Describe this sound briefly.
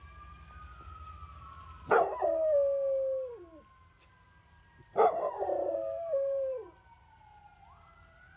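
Pit bull howling along with a passing emergency siren: three long howls, each starting high and sliding down in pitch.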